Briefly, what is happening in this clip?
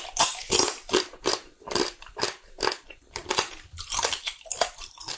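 Close-miked chewing and biting of soy-sauce-marinated raw crab, with wet crunching and cracking as the shell is chewed, irregular and continuous.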